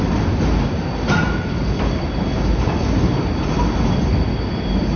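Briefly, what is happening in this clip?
Siemens ULF low-floor trams running through an underground tram station: steel wheels rolling on the rails, growing louder as a tram passes close by, with a thin high wheel squeal and a few sharp clacks as the wheels cross the track points. The echo of the concrete station hall colours the sound.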